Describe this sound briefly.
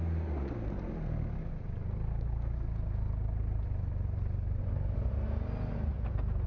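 Toyota 4Runner's turbocharged engine revving as the lifted 4x4 crawls over rough ground, its pitch climbing and falling several times.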